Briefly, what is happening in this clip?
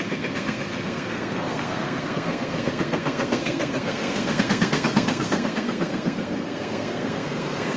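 Double-stack intermodal well cars of a freight train rolling past close by: a steady rumble of steel wheels on rail.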